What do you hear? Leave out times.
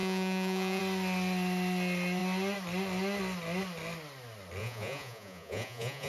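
Two-stroke chainsaw, its carburettor just set to about 12,300 rpm top speed, running hard and cutting wood.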